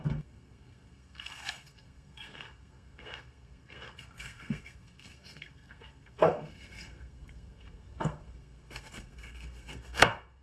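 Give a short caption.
Clicks and knocks as bell peppers are taken out of their clipped plastic pack.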